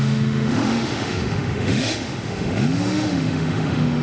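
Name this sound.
truck engine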